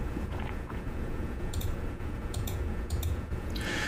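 A handful of faint clicks from a computer mouse, most of them in the second half.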